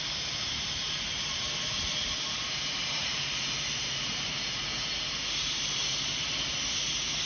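Steady factory-floor background noise: an even hiss with a low, steady hum underneath, unchanging throughout.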